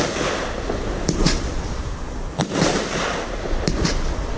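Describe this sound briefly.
Firehawk One Minute Riot firework going off.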